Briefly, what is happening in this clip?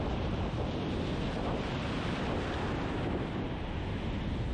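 Ocean surf breaking and washing up the beach as a steady rush, with wind buffeting the microphone in a low rumble.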